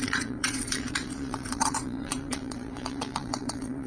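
White plastic measuring scoop clicking and scraping against a plastic tub as it digs out finely ground hard-candy powder: a run of light, irregular clicks.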